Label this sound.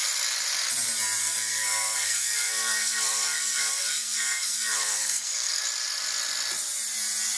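angle grinder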